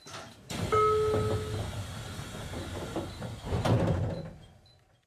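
JR Kyushu 303 series electric train standing at a platform: a sudden rush of air and door mechanism noise with a brief two-pitch tone near the start and a sharp knock about three seconds later, then it fades and cuts off.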